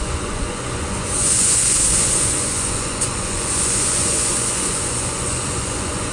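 Hiss of compressed air from an EP1 electric locomotive about to depart. It comes in sharply about one and a half seconds in, is loudest for a couple of seconds, then eases off but keeps going. There is a single click midway and a low rumble underneath.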